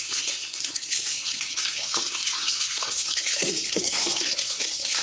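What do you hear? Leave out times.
Creamy chicken and mushroom sauce simmering in a pan with a steady hiss, broken by about ten short low thuds as a wooden spoon stirs through it.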